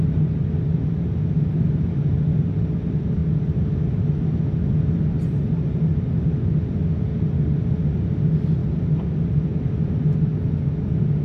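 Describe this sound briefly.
Steady cabin noise inside a Boeing 787-9 in flight: the even rumble of airflow and its Rolls-Royce Trent 1000 engines, with a faint steady hum.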